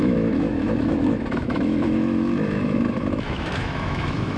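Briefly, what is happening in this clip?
Dirt bike engine running hard on a trail ride, its pitch rising and falling as the throttle opens and closes.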